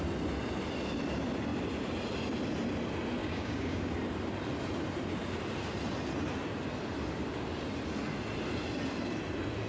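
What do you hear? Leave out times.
Double-stack intermodal container train rolling past at speed: a steady, loud rumble of steel wheels on rail with rhythmic clicking from the wheels, and a faint high wheel squeal rising and falling now and then.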